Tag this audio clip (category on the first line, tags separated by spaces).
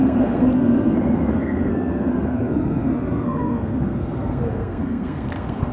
Sound effects > Vehicles
traffic public-transport tram city